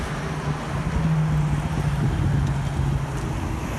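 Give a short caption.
City street traffic: motor vehicles driving past with a steady engine hum.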